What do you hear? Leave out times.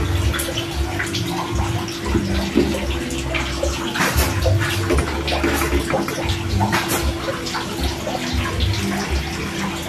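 Chicken simmering and bubbling in a pot of reduced yellow spiced coconut liquid, with occasional sharp clinks of metal tongs against the pot. A steady hum runs underneath.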